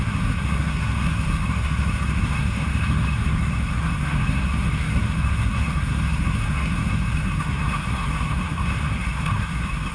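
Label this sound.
motorcycle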